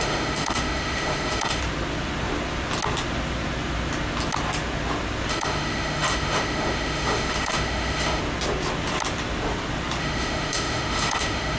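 Computer mouse clicks at an irregular pace, roughly one every second, some doubled as a quick press and release, over a faint steady hum.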